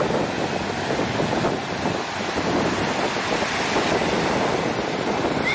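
Ocean surf breaking on a sandy beach, mixed with strong wind buffeting the microphone: a loud, steady rushing noise.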